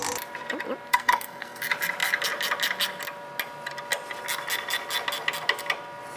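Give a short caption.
A 9/16 wrench loosening the locking bolts on the pillow block of a bandsaw's upper blade wheel.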